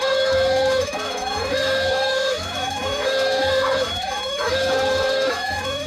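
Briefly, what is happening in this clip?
Home burglar alarm siren going off by itself with nobody setting it off.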